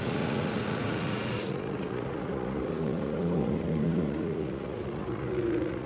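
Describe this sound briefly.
Drum sander running with an oak panel feeding through it on a slow sanding pass.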